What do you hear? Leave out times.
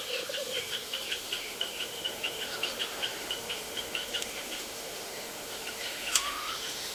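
Black grouse cocks lekking: a continuous chorus of low, bubbling rookooing from several males.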